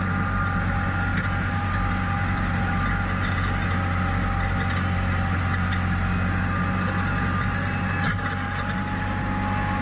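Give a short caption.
Tractor engine running steadily as it pulls a three-point mounted moldboard plow through the soil.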